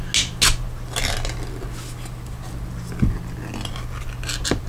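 Ring-pull lid of a sardine tin being opened: a sharp click as the tab lifts and breaks the seal, then the thin metal lid crinkling and tearing as it peels back, with scattered small clicks and a soft knock on the tin.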